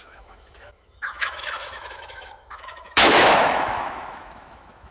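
A wild turkey tom gobbles about a second in. About two seconds later a single very loud .410 shotgun shot goes off and fades out over a second or so as it rings away.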